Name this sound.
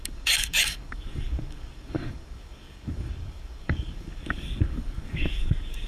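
airsoft gun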